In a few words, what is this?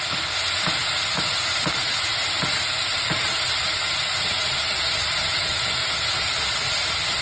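frying vegetables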